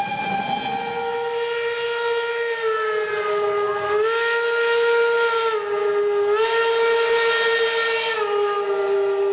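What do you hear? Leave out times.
Steam locomotive whistles blowing long and continuously, more than one pitch sounding at once, the main note stepping down and back up several times, over a hiss of steam.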